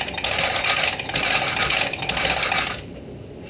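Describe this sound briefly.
Valve being lapped into its seat in a Tecumseh HSK70 cylinder block with valve grinding compound, turned back and forth by a hand lapping tool.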